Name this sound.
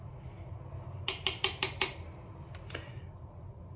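tapping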